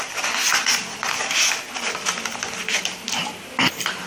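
A sheet of origami paper being handled and folded: faint scattered rustles and light crackles, with one louder, short paper sound about three and a half seconds in.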